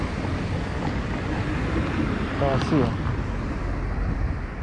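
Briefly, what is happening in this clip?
City street traffic on a busy avenue: cars and motorcycles driving past.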